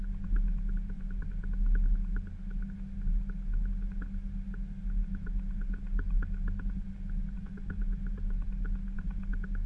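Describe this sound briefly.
Steady low rumble and hum inside an Airbus A320 cockpit, its engines running at low power with no spool-up.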